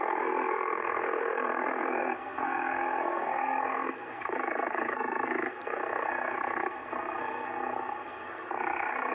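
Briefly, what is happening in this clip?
Warbling signal coming through the speaker of an ICOM IC-720A HF transceiver tuned to the 27 MHz band in lower sideband.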